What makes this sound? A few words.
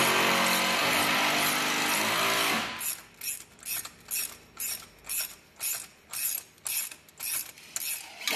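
ratchet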